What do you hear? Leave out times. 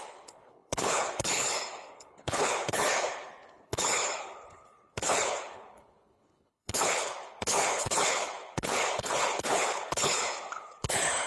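Handgun shots fired in quick succession at steel plate targets, each hit giving a metallic ring that fades.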